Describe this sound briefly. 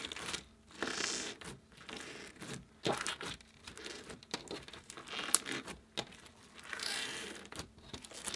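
Clear putty loaded with foam beads being squeezed, folded and pressed by hand, giving dense irregular crackles and crinkles as the beads shift and pop in the sticky putty.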